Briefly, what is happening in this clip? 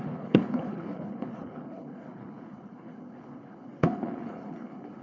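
Aerial fireworks shells bursting.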